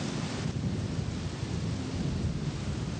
Yonghe, New Taipei City - Thunderstorm
Thunderstorm, Sony ECM-MS907, Sony Hi-MD MZ-RH1
板橋區 (Banqiao), 新北市 (New Taipei City), 中華民國, 28 June 2011